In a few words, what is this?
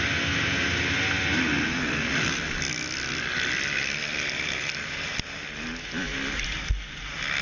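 motocross bike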